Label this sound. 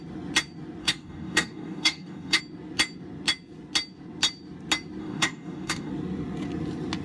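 hammer on anvil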